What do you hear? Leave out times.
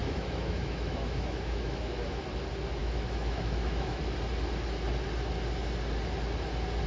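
Hankyu Takarazuka Line electric train running, heard from inside the passenger car: a steady rumble of wheels and running gear, with faint steady tones over it.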